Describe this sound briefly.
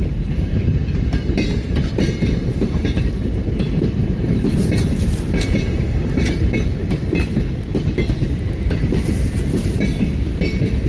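Stainless-steel suburban passenger carriages rolling slowly past on a shunting move, the wheels clicking over the rail joints.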